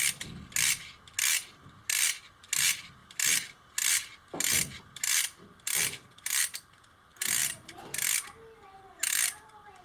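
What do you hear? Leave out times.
Home-made 3D-printed wind-up fan being wound by hand.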